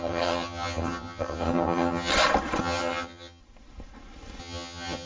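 Handling noise from a cardboard box and plastic-wrapped filter cartridges: irregular scraping and rustling, with a few short knocks. It quietens in the second half.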